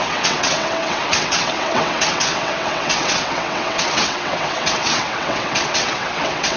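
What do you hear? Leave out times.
Vertical form-fill-seal snack pouch packing machines running.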